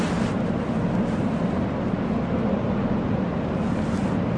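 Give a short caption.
Steady rumble of road and engine noise inside a moving car's cabin.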